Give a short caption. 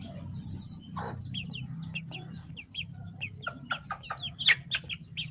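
Caged francolins giving soft, short clucking calls on and off.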